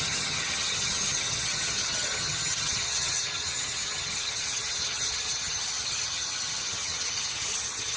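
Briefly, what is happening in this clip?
Electric angle grinder with an abrasive disc grinding steel on a tractor clutch pressure plate, a steady high-pitched hissing grind over the motor's whine.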